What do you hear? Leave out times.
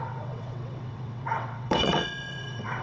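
A dog barks several short times.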